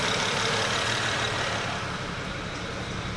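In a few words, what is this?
car engine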